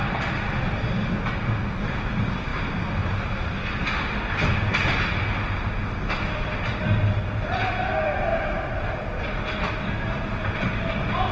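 Ice hockey rink sound heard from behind the net: skates scraping on the ice and sticks clacking in short strokes over a steady low hum, with faint distant calls of players.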